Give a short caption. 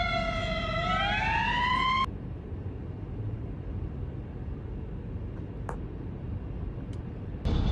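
Heavy road traffic heard from a moving vehicle alongside container trucks: steady tyre and engine noise.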